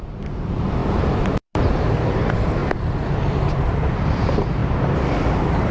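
Steady roar of street traffic mixed with wind buffeting the microphone. It drops out for a moment just under one and a half seconds in.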